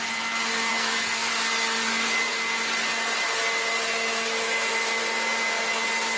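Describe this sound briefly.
An electric blower-type motor running steadily: a loud, even rush of air with a steady hum underneath.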